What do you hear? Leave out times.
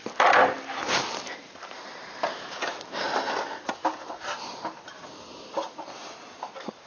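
A stepladder being set in place and climbed.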